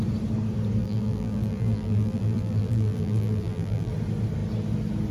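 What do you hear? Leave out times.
Steady low hum of an idling motor vehicle engine.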